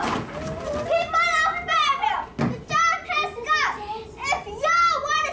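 Children's voices on stage: loud, high-pitched cries and calls, with a single thump about halfway through.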